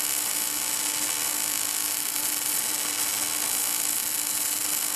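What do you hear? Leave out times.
Arc of an automatic pipe welding machine burning steadily on a steel pipe joint: an even hiss with a steady hum under it, unchanging throughout.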